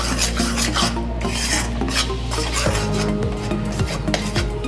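Spatula stirring and scraping gram flour roasting in ghee in a metal kadhai, in repeated scraping strokes against the pan.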